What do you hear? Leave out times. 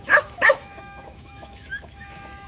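A dog barking.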